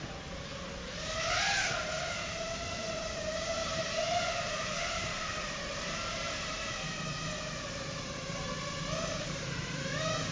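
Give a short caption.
Five-inch FPV quadcopter with Emax Eco 2207 2400Kv motors and Gemfan 51433 three-blade props, whining as it flies, the pitch swooping up and down with the throttle.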